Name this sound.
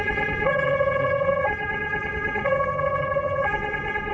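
siren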